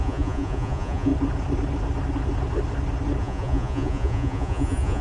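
Truck engine running, heard from inside the cab as a steady low rumble.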